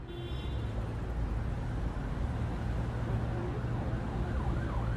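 Steady road-traffic rumble. About four and a half seconds in, an emergency-vehicle siren joins it in fast yelp mode, its pitch swooping down and back up about three times a second.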